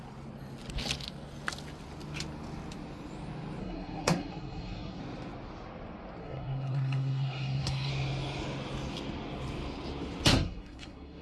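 Clicks and knocks of an RV's exterior storage-compartment door, its paddle latch being worked and the door swung open, over a low steady hum that swells in the middle. A sharp, loud thump near the end.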